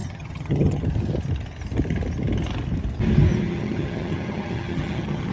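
An engine running, heard first as a rough, uneven low rumble, then from about three seconds in as a steadier low hum.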